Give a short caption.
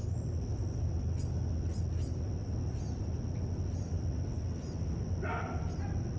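A steady high-pitched insect trill, typical of crickets.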